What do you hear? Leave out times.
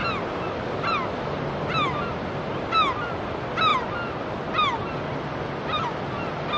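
Sea surf washing steadily.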